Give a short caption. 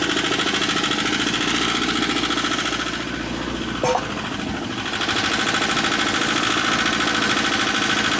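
Perkins diesel engine of a Wacker Neuson ST45 skid steer in a runaway, running at high speed on its own oil and not stopping with the key.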